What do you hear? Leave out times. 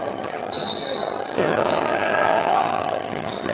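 Indoor basketball game sound: a ball bouncing on the hardwood court under the voices of players and spectators, echoing in the gym.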